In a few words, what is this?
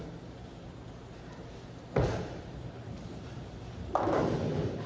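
bowling ball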